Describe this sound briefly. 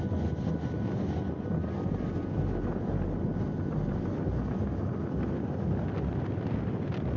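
Wind rushing over the microphone of a phone carried on a moving motorcycle, mixed with steady road, tyre and engine noise on a wet road.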